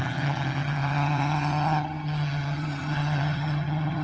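Vintage Riley racing car's engine accelerating hard up the hill. The revs rise steadily, break off briefly about two seconds in, then pull on at a steadier pitch.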